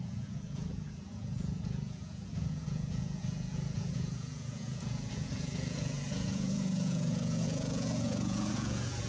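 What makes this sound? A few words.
vehicle engine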